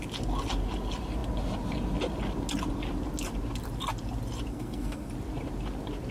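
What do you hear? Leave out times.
A person chewing and biting into crispy vegan fried chicken: crunching with wet mouth clicks, and a few louder bites spread through.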